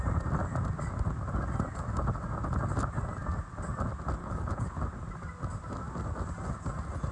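Heavy wind buffeting a phone's microphone aboard a speedboat under way, over the rumble of the boat's engine and hull running across the water.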